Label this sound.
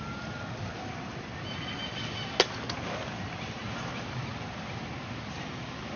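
outdoor ambience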